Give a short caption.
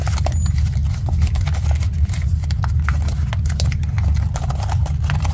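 Paper being folded and creased by hand: rustling and crinkling with frequent small crackles and taps from fingers and nails pressing the folds.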